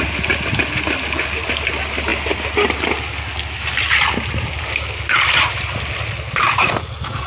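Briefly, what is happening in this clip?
Pani puri dough rounds deep-frying and puffing up in hot oil in an iron kadhai, a steady sizzle, while a slotted ladle stirs and turns them.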